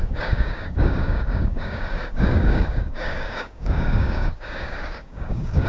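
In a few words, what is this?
breathing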